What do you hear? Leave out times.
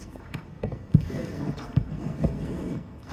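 Handling noises from a model airplane being moved about and put down: scattered light knocks and clicks, about six of them, over soft rubbing.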